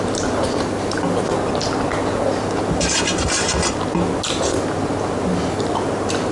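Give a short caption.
Fingers wiping the last rice and curry off a steel plate, mixed with wet chewing and lip smacks.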